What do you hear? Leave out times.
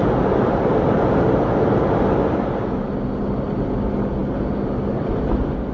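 A Jeep Wrangler Unlimited Rubicon driving, its engine and road noise heard from inside the cab as a steady noise.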